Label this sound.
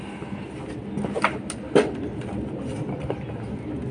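angle grinder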